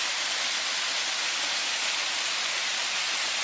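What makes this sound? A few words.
stream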